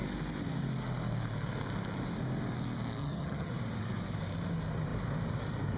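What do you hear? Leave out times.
A pack of stock cars racing around a short oval track, their engines running hard together. The engine note rises and falls as cars accelerate out of the turns and sweep past.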